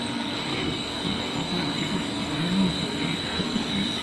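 Weiler Omni V220 meat grinder running empty, its stainless steel auger turning in the hopper: a steady machine drone with a constant high whine over it.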